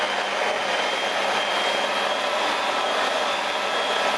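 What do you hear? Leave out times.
Electric rotary polisher with a sponge buff pad running steadily against a car's painted panel, a constant motor whine.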